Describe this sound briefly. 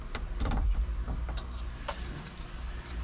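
Small metal knocks and clicks of a screwdriver working the ignition lock cylinder loose in a 1968 Pontiac LeMans steering column.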